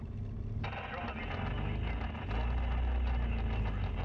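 A sailboat's outboard motor running with a steady low drone under a loud hiss that cuts in about a second in. The skipper says something is wrong with the motor.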